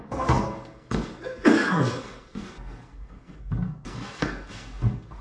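Wooden cabinet parts being handled and shifted: a plywood cabinet carcass and oak face-frame panels knocking and thudding together, with short scrapes, in an irregular series of about seven knocks, the loudest about two seconds in.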